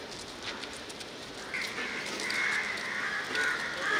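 Crows cawing, several calls overlapping from about halfway through, over faint scattered clicks and background noise.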